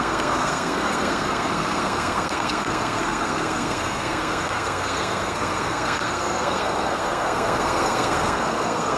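Steady road traffic noise from a street, an even hum of vehicles with no single event standing out.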